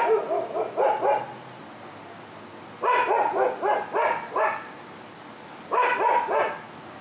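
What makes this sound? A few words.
dog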